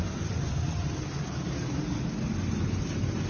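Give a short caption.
A steady stream of motorcycles riding past, their engines making a continuous low rumble.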